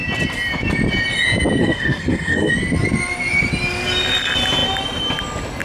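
Passenger coaches of a train hauled by a ČD Class 754 diesel locomotive rolling past as it arrives, their wheels squealing in several high, wavering tones over a low rumble and repeated thuds.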